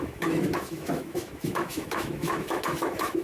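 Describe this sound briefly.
Fish being chopped by hand on boti blades: irregular, quick knocks and clacks as chunks of fish are pushed through the curved blades and tossed onto aluminium trays.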